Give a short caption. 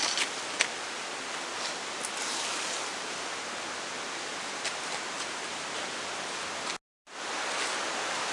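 Rustles and light clicks of a tarp, trekking pole and guylines being handled as the tarp is pitched, over a steady rushing noise.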